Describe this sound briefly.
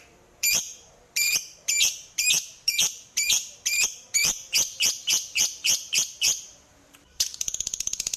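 Lovebird 'ngekek'.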